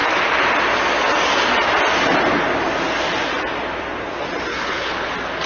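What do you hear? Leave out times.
Ice hockey rink ambience during play.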